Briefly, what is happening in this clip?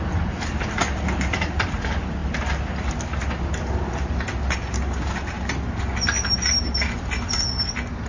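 A loaded shop engine hoist being rolled across asphalt, with the transfer case hanging from its chain. Its casters give a steady low rumble and the chain and hook make scattered light clinks.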